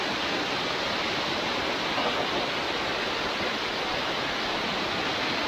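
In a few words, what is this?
waterfall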